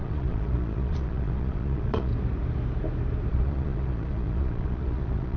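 A steady low hum, with one sharp click about one and a half seconds in.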